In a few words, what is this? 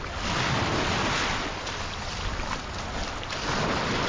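ocean waves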